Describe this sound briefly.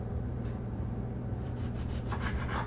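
Kitchen knife cutting jello-filled orange halves into quarters on a wooden cutting board.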